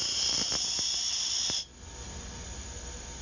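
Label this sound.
bench grinder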